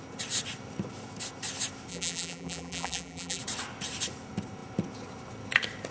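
Marker pen writing on paper: a quick run of short, high scratching strokes as letters are drawn, followed by a few light taps near the end.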